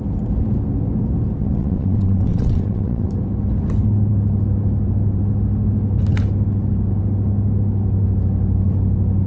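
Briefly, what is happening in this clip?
Chevrolet Avalanche pickup's V8 engine and road noise heard from inside the cab while cruising.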